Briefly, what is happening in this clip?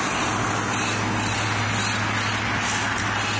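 Steady road-traffic noise from passing cars.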